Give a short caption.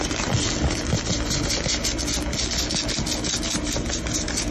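Crinkling and scratching of a sazón seasoning package being opened by hand.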